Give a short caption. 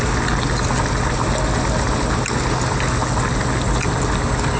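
A boat engine running steadily with a low drone and hum, and a few faint clicks over it.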